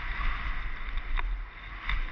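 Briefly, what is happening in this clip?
Mountain bike running fast down a rough gravel and dirt trail, heard from a handlebar-mounted camera: a continuous rush of tyre noise, rattle and wind on the microphone.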